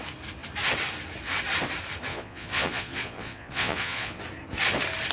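Trampoline springs and mat creaking and rubbing with each bounce, a short rasping burst about once a second.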